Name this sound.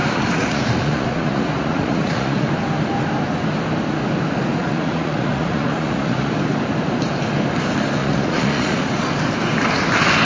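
applause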